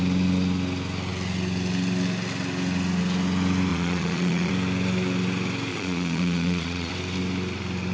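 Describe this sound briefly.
Walk-behind lawn mower's small engine running steadily while it cuts grass.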